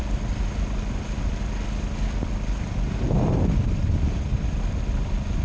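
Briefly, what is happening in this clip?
A boat's engine running steadily with a low, even hum, while wind rumbles on the microphone and swells up a few times.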